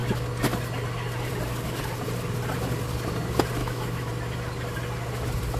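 Steady low background hum, with two sharp clicks, about a half and three and a half seconds in.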